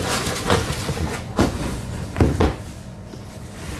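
Cardboard sneaker box and shoe being handled: a few light knocks and rustles, the loudest a quick double knock about two and a half seconds in.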